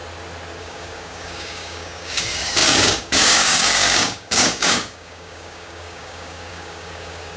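Power screwdriver driving screws through a canoe's vinyl gunwale. It runs in a brief soft start about two seconds in, then one long run of about a second and a half, then two quick short bursts.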